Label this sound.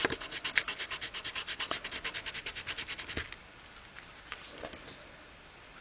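pencil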